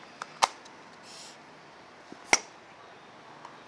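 Sharp plastic clicks from a toy clay popper and its clear plastic mould handled by hand: two loud clicks about two seconds apart, a small click just before the first, and a brief soft rustle between them.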